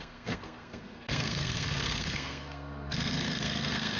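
Impact wrench hammering on old, stubborn leaf-spring U-bolt nuts on a truck's rear axle. It starts suddenly about a second in, eases off briefly and then hammers again at full force.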